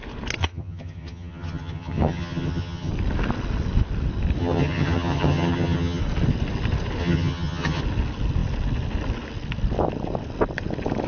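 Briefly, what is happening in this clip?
A YT mountain bike being ridden down a dirt trail: the tyres roll over packed dirt and loose rock, with short clicks and rattles from the bike.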